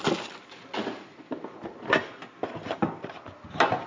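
Knocks and scrapes of a metal trading-card tin being handled and set down, with a hand working at its lid. The loudest knocks come about two seconds in and again near the end.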